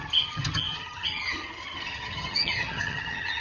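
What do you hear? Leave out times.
Domestic canaries chirping and calling, short quick calls repeating throughout, with a few soft knocks from the cage being handled.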